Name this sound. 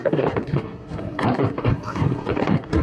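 fireworks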